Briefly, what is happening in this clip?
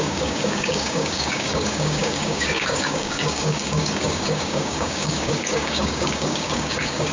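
Aloo bondas deep-frying in hot oil in a kadhai: a steady bubbling sizzle with scattered small pops and crackles.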